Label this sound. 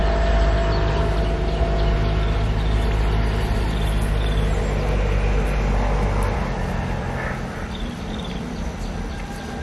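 engine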